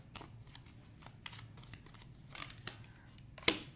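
Tarot cards being handled: faint rustles and light clicks as a card is drawn from the deck, then one sharp card snap near the end as it is laid down on the spread.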